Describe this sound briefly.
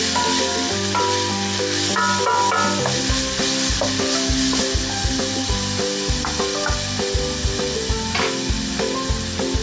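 Onion, ginger-garlic paste and green chilli sizzling in hot oil in a nonstick pan, stirred with a wooden spatula that knocks against the pan.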